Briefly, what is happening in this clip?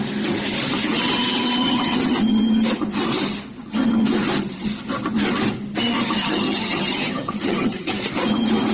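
Automatic contour-cutting label cutters running, a steady mechanical whirring and rattling as the sheets feed and the cutting head moves.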